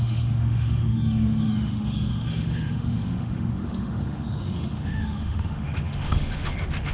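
Small birds chirping in short repeated calls over a steady low hum. About six seconds in, a quick run of clicking begins as a fishing reel is cranked to bring in a topwater lure.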